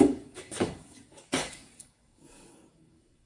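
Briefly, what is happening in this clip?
Metal clicks, knocks and rattles as an M1CB slingshot rifle is cocked: the telescoping pole is pulled back against the rubber bands with the fork held under foot, its tubes clicking into their locking pins.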